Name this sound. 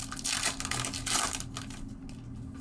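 card pack wrapper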